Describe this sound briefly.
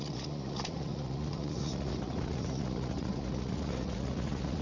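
Airliner cabin noise while taxiing: a steady low hum and rushing from the jet engines.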